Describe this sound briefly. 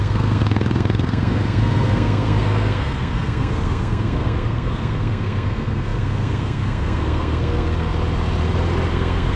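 Motorcycle engine running steadily while riding, its pitch shifting up and down at times with the revs.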